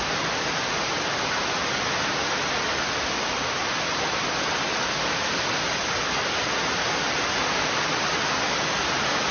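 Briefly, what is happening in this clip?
Heavy rain pouring steadily, a dense, even hiss with no thunderclaps.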